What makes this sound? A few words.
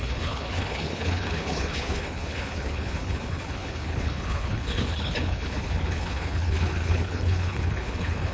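vehicle engine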